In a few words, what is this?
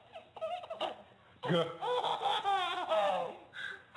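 baby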